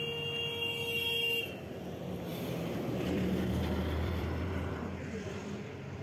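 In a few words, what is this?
vehicle horn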